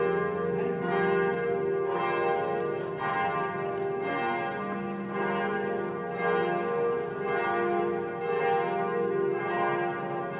streets, Novigrad, Croatia - bellbath
church bells between tiny streets
13 July 2013, 10:30